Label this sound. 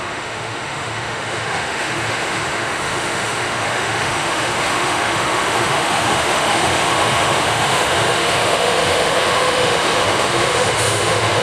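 diesel locomotive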